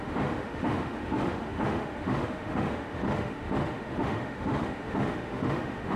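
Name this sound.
press machine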